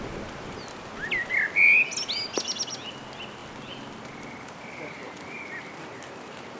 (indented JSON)
{
  "title": "Dartington, Devon, UK - soundcamp2015dartington blackbird",
  "date": "2015-05-02 17:00:00",
  "latitude": "50.45",
  "longitude": "-3.69",
  "altitude": "51",
  "timezone": "Europe/London"
}